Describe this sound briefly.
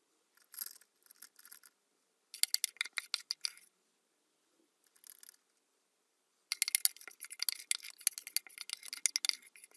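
A metal spoon scraping and clicking against glass in short bursts as it scoops thick whipped dalgona coffee foam.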